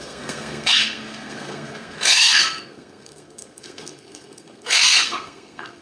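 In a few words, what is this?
parrot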